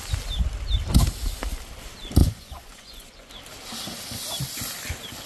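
Three sharp knocks, evenly spaced about a second apart, like blows being struck, with faint high chirps in the background.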